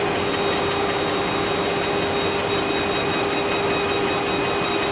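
Heavy machine-shop machinery running steadily: a constant mechanical drone with a steady hum, unchanging throughout.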